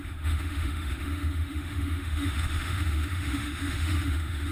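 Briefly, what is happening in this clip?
Wind rumble and buffeting on a GoPro's microphone while a mountain bike rides a loose, rocky track, with a steady hiss and rattle of tyres over stones.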